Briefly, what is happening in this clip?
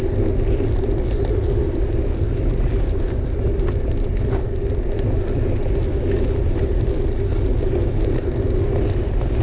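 A mountain bike ridden hard over rough ground, heard from on the bike: a steady rolling rumble and drone from the tyres, with frequent small rattles, clicks and knocks from the bike.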